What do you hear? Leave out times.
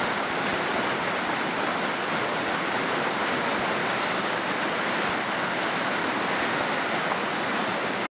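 A fast creek rushing and splashing over rocks.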